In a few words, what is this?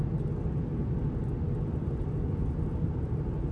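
car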